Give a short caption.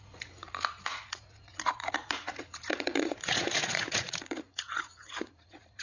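A person biting and chewing hard ice close to the microphone: a dense run of sharp crunches and cracks, with a few quieter stretches between bites, over a faint steady low hum.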